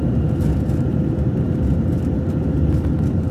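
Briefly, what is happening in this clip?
Inside the cabin of a jet airliner at takeoff power: the engines give a loud, steady rumble with a thin steady tone.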